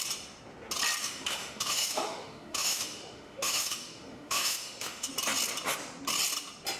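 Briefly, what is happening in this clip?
Rhythmic rasping scrapes of wooden household props, a washboard and rakes, used as percussion.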